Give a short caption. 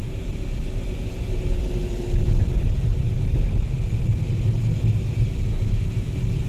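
Steady low road and engine rumble heard from inside a moving road vehicle.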